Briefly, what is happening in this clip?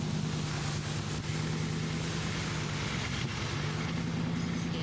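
Car engine heard from inside the cabin while driving slowly.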